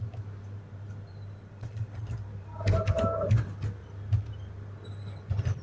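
Computer keyboard keys clicking irregularly as a password is typed, over a low steady hum, with a denser, louder run of clicks about three seconds in.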